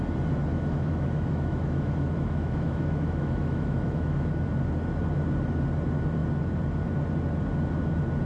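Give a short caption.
Boeing 737-700's CFM56-7B jet engines heard from inside the passenger cabin as a loud, steady drone: a low rumble with a thin steady high tone above it.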